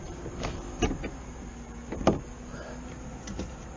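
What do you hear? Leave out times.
Clicks and knocks of a bass boat's deck storage compartment being opened and rummaged through for a fish scale.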